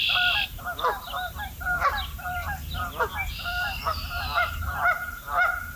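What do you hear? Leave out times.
A large flock of waterfowl honking, with many calls overlapping at once.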